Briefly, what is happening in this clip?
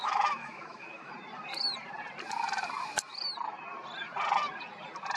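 A flock of sandhill cranes calling: a steady chorus of many birds.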